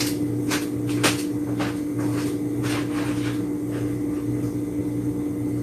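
Footsteps walking away, about two a second, growing fainter and stopping about three seconds in, over a steady low electrical hum.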